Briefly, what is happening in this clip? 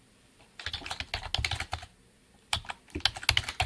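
Typing on a computer keyboard.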